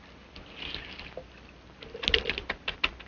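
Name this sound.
clicks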